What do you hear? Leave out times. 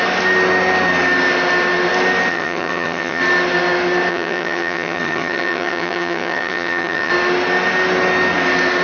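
Upright vacuum cleaner running steadily on a rug, a motor hum with a high whine that swells and eases as it is pushed back and forth.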